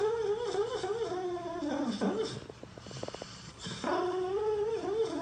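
A dog whining in two long, wavering cries, each dropping in pitch at the end, with a short rapid rattle between them.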